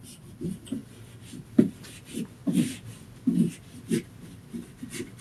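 Fabric being pushed and tucked into the edge channel of an acoustical wall-panel frame by hand and with a plastic tucking tool. It makes faint, irregular rubbing and scraping sounds, a dozen or so short strokes.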